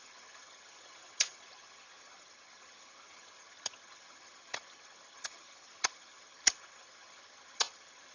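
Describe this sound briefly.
Shallow forest stream running steadily over stones.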